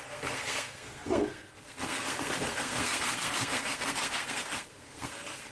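Paper towel rubbing over freshly washed eggshells to dry them, a steady run of quick rubbing strokes lasting about three seconds. Just before it, a brief vocal sound.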